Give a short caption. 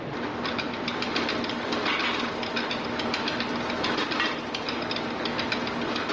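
Two short bursts of arc-welding crackle as the steel plate is tack-welded.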